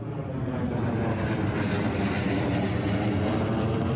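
B-2 Spirit stealth bomber flying overhead: the rushing noise of its four turbofan engines swells over about the first second, then holds steady.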